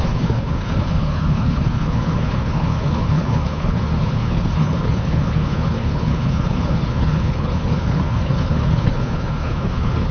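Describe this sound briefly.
Steady hum of running air-conditioning equipment, with a few faint constant tones.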